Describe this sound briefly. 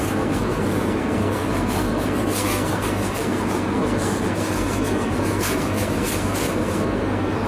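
Wide flat paintbrush scrubbing paint onto a large painting panel in many short, scratchy back-and-forth strokes, over a steady low hum.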